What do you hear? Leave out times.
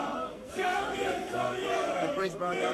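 Crowd of football fans chanting together, many men's voices overlapping loudly and continuously.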